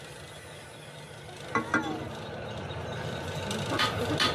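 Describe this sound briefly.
Sharp metal-on-metal strikes, each with a short ring.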